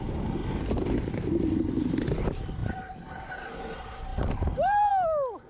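Wind rushing past a helmet-mounted camera and scooter wheels rolling fast down a mega ramp's roll-in, with a knock of the landing about four seconds in. This is followed by a loud, high whoop that rises and falls for under a second.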